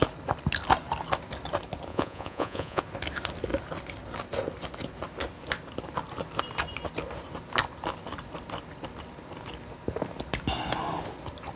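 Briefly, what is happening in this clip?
Close-miked eating: steady chewing with many small sharp crunches.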